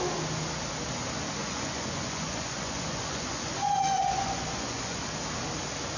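Young macaque giving two short, high coo calls: a faint one falling in pitch at the start, and a louder one about three and a half seconds in, lasting about half a second.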